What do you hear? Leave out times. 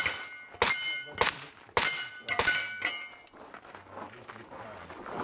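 Pistol-caliber carbine shots, too quiet for the shot timer to pick up.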